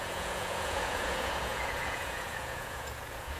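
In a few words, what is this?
vehicle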